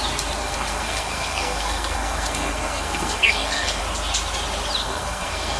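Outdoor rural ambience: scattered short bird chirps over a steady low hum, with one clearer chirp just before the middle.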